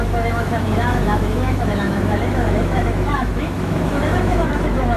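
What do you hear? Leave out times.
Tour boat's engine running steadily under way, with the rush of water from its wake and indistinct voices over it.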